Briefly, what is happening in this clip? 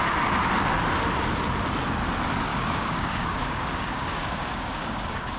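A car driving past on a wet road, its tyres hissing through the surface water.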